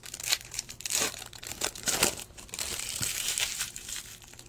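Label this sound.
card pack wrapper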